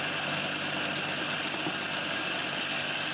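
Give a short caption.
Homemade mini corn sheller running steadily: a belt-driven electric motor salvaged from a water pump spins the shelling drum with a low hum, over a continuous dense rattle as dry kernels are stripped from cobs pushed in by hand.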